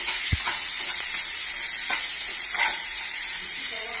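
Chickpeas, tomatoes and onions sizzling steadily in a kadai while a metal ladle stirs them, scraping the pan a few times, with one sharp knock about half a second in.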